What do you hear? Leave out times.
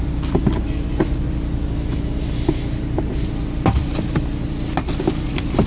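Hands pulling a car's plastic interior pillar trim and rubber door seal loose.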